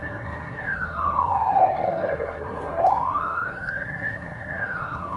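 Emergency vehicle siren wailing, its pitch climbing for about two seconds and then sliding slowly back down, in cycles of about four seconds.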